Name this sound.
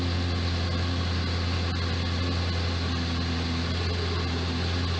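car engine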